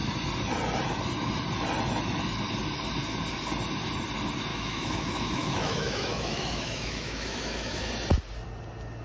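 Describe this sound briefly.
Brazing torch flame roaring steadily while it heats a cracked copper tube in a condenser coil for braze repair.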